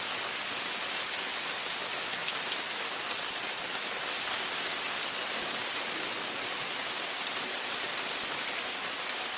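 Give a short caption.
Heavy rain falling steadily in a thunderstorm, an even, unbroken hiss of rain on the porch and the wet ground around it.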